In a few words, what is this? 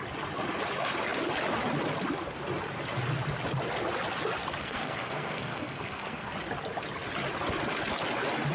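waves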